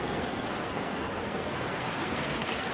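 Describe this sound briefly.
Steady harbour background noise: an even wash of water and wind, with a faint low hum in the later part.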